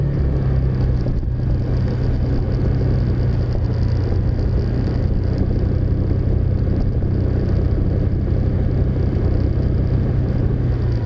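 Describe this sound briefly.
A car's engine hum and road rumble while driving, steady and loud.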